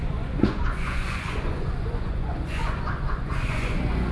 The market is ready for a break finishing cleaning, Binaural recordings, Sony PCM D50+ Soundman OKM II